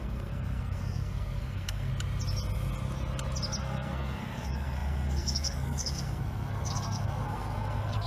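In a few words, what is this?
bird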